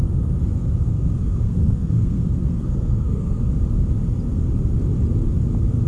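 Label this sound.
rumble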